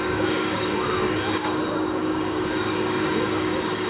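Airbus A300-600ST Beluga's two General Electric CF6-80C2 turbofan engines running as the aircraft taxis: a steady jet whine over a low hum.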